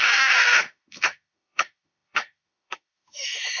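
A woman laughing: one long breathy laugh, then several short laughs that taper off, and a breathy sound just before she speaks again.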